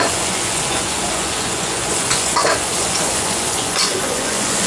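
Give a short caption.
Food sizzling steadily in a wok, with a metal ladle clanking against the wok several times.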